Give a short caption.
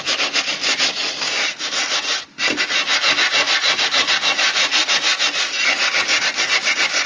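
Hand brush scrubbing the car's chassis rail in rapid back-and-forth strokes. Treatment gel is being worked off the metal.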